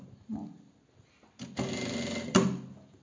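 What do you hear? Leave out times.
Straight-stitch sewing machine stitching in three short runs, the first two each ending in a sharp click as it stops, with pauses between while the fabric is turned along a curved edge.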